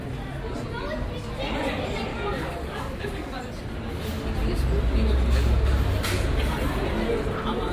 Berlin, Kotti, Bodegga di Gelato - Bodegga di Gelato, 15.07.07, 21:30
Eisdiele, Abend, ruhiger Winkel an einem unruhigen Ort
ice cream parlour, quiet corner at an unquiet place